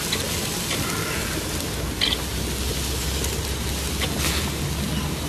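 Chicken kebabs on skewers sizzling over a charcoal grill: a steady hiss, with a sharp crackle a little over two seconds in and a fainter one about four and a half seconds in.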